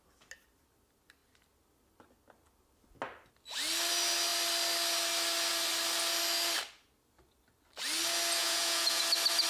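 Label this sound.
cordless drill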